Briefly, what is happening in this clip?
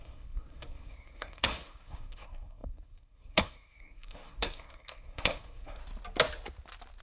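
Machete chopping into the base of a bamboo stalk.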